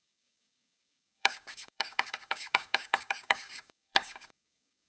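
A quick series of sharp taps or knocks, about five a second, starting about one and a half seconds in and stopping after two and a half seconds, followed by one short last cluster.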